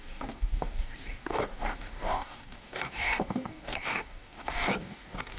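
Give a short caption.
Kitchen knife dicing bell peppers on a wooden cutting board: a fast, uneven run of sharp taps as the blade cuts through and strikes the board.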